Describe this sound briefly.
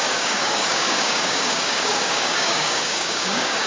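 Steady, even rush of water noise, with African elephants splashing in a pool.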